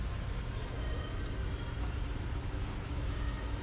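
Shopping cart rolling across a smooth store floor: a steady low rumble of its wheels.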